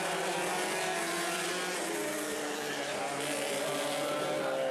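Several racing motorcycles at high revs. Their engine notes overlap at different pitches, rising and falling as they accelerate and pass.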